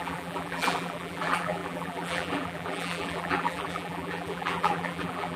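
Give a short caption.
Steady rushing noise with irregular metal clanks and knocks scattered through it: the working din of a busy commercial hotel kitchen.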